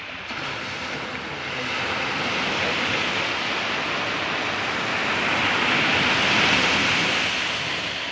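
Sea surf washing on the shore: a steady rushing noise that swells over several seconds and eases off near the end.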